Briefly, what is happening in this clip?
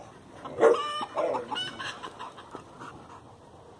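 Chickens squawking in alarm and a young pit bull terrier barking as it chases them.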